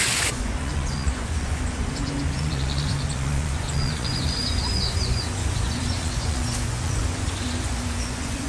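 Outdoor park ambience: small birds chirping in runs of quick, high notes over a low, steady background rumble.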